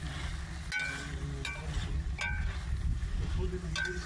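Long metal ladle stirring liver masala in a steel karahi, striking the pot's side four times with short ringing clinks about a second apart. A low steady rumble runs underneath.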